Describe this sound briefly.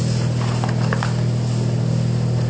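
A steady low machine hum, with a few faint light ticks and rustles as a Teflon baking sheet is pressed flat and smoothed by hand.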